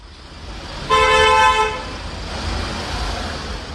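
A vehicle horn sounds once, a steady single-pitched honk lasting just under a second, over the low rumble of street noise.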